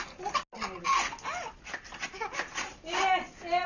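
Children's voices calling and chattering, some calls high-pitched, with a brief dropout of all sound under a second in.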